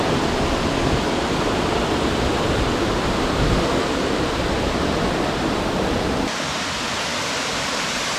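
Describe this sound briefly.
Waterfalls pouring into a pool: a steady, even rush of falling water.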